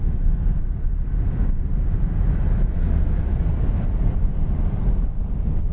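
Steady, loud low rumble of a car driving at highway speed, heard from inside the cabin, with road and engine noise and no distinct events.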